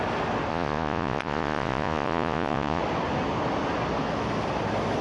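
Steady roar of road traffic from a multi-lane city road below, cars and a bus passing, with one brief click about a second in.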